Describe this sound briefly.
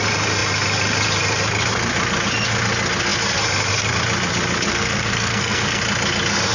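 Kubota tractor's diesel engine running steadily.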